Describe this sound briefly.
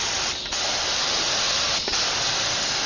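Paint spray gun spraying a coat of primer filler.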